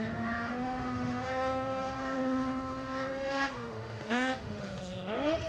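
Historic rally car's engine pulling hard at high revs with a nearly steady pitch. A little past halfway the revs drop sharply and climb again, then dip and rise once more near the end.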